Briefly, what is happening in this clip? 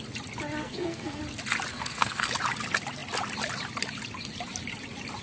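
Shallow stream trickling, with small splashes and drips from hands rinsing vegetables in the water.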